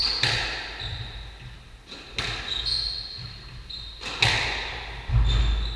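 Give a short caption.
A squash rally.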